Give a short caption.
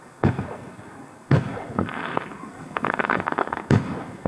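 Aerial firework shells by Sato Enka bursting in a rapid series of sharp booms.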